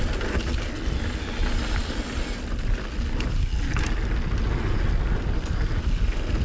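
Mountain bike descending a dirt trail at speed: wind buffeting the action camera's microphone over the rumble of tyres on dirt, with a few sharp knocks from the bike over bumps.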